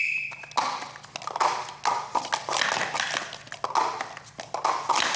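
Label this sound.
stacking cups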